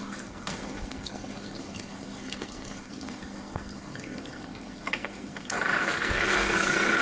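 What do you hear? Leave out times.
Aquarium filter return water trickling and splashing into the tank through a spray bar, faint and steady, with a low hum.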